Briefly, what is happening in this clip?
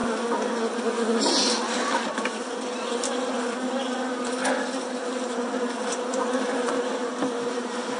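A package of Saskatraz honeybees buzzing in a steady, even hum.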